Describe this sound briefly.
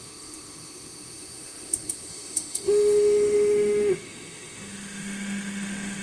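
3D printer's stepper motors driving the head and bed during an auto-level routine: a few light clicks.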